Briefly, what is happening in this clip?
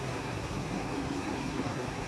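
Steady rumble and hum of a Yurikamome 7300-series rubber-tyred automated train, heard from inside the car.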